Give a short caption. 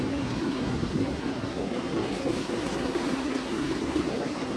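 Wind buffeting the microphone over a steady rush of sea water.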